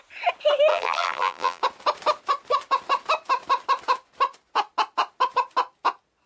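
A hen clucking: a rapid, even run of short clucks, about four or five a second, that stops abruptly about a second before the end.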